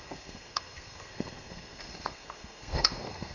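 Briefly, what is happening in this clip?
Screwdriver driving a screw into a black plastic fishfinder mounting bracket: scattered light clicks and knocks of the tool and plastic parts.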